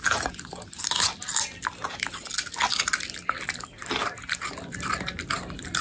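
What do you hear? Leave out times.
A dog chewing close up: faint, irregular crunches and wet clicks of its jaws and teeth.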